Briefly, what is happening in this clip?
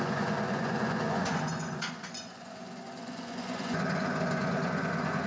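Hydraulic angle cutting machine's hydraulic power pack running with a steady buzzing drone that eases off in level a few times, with a few sharp metallic knocks from the machine.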